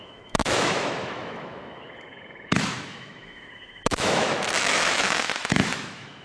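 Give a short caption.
A 500-gram, 27-shot consumer firework cake firing.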